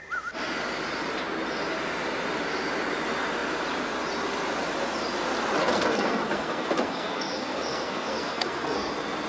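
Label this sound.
street traffic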